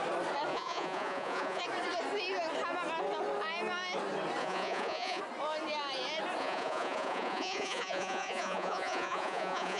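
Many people talking at once: a dense babble of overlapping voices with no single clear speaker.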